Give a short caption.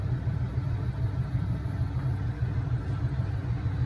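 Homemade magnet-driven crankshaft machine running, its small 12 V electric motor spinning heavy flywheels: a steady mechanical hum with a fast, even pulsing.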